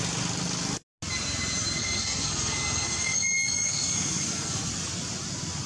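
Steady outdoor background noise with a brief drop-out to silence about half a second in. After it, a thin, high whistling tone sounds for about three seconds.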